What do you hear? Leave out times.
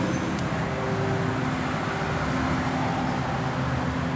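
1970 Dodge Charger R/T's 440 cubic-inch V8, with headers and Flowmaster dual exhaust, idling steadily.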